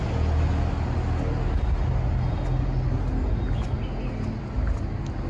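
Steady low rumble of outdoor background noise, with a few faint light ticks.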